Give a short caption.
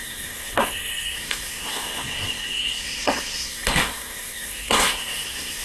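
Machete chopping into a green bamboo pole on the ground.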